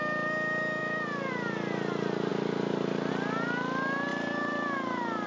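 Small engine of a miniature parade fire truck running steadily as it passes, with a siren wailing slowly down, then up and down again.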